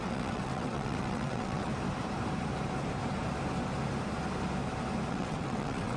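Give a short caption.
Helicopter in flight heard from inside the cabin: a steady, loud drone of engine and rotor with a constant whine over it.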